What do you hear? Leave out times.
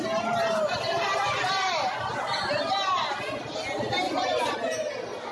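Crowd chatter: many people talking at once, with some high-pitched voices among them.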